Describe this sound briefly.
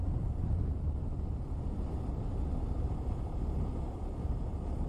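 Steady riding noise on a Honda Monkey 125: wind rushing over the microphone with the bike's air-cooled single-cylinder engine running underneath at a steady cruise.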